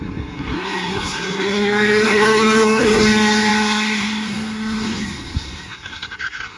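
Two-stroke racing kart engine at high revs passing by, rising to a peak about halfway through and then fading as the kart pulls away.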